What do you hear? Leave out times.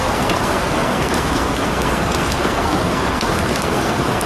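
Steady rain falling, an even hiss with many individual drops landing as scattered sharp ticks.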